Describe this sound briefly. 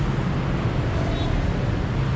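Steady road and engine noise from a car driving at speed on a multi-lane expressway.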